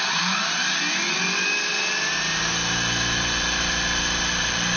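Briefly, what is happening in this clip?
Brushless stock RC car motor, its timing advanced to 40 degrees, spinning up the car's drivetrain and tires on the bench.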